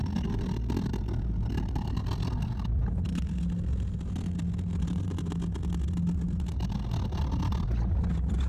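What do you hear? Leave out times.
Excavator's diesel engine running under load while its hydraulic breaker hammers on concrete, a steady continuous hammering with no pauses.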